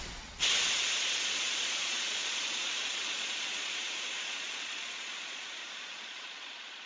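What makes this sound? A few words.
steam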